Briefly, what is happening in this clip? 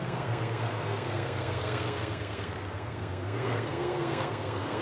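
Several dirt late model race cars' V8 engines running laps around a dirt oval, the engine note rising and falling as the cars pass and go through the turns.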